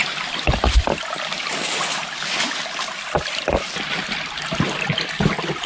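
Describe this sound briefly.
Shallow creek trickling over stones, a steady water sound.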